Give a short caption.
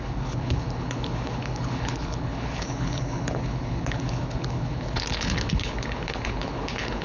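Bakery kitchen handling sounds: plastic crinkling and rustling with scattered sharp clicks and knocks, ending in a denser burst of rustling. A steady low hum runs underneath.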